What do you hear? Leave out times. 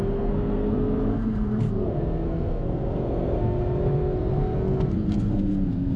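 Renault Mégane RS Trophy's turbocharged four-cylinder engine, heard from inside the cabin, pulling hard on track.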